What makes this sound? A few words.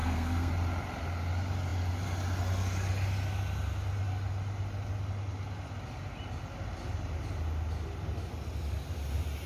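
bus engine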